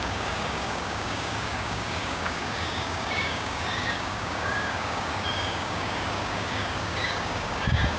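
Birds chirping, many short, high, scattered calls, over a steady outdoor background hiss, with one low thump about seven and a half seconds in.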